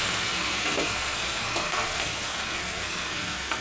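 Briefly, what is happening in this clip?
Chopped tomatoes sizzling in hot sesame oil in a large metal kadai, the sizzle fading gradually, with a metal spoon stirring and clinking against the pan now and then.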